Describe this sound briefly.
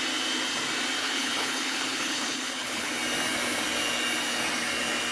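Electric hand mixer running on high, its beaters whipping cream cheese, eggs and sugar in a glass bowl.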